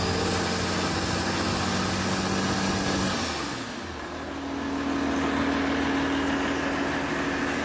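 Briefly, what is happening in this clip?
Rebuilt International DT466C turbocharged inline-six diesel engine running steadily on a test stand.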